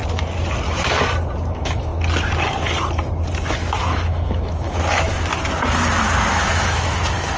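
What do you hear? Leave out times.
A hand tool scraping and tapping through wet concrete and stones, in an irregular run of scrapes and small clicks.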